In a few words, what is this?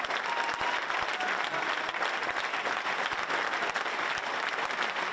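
applause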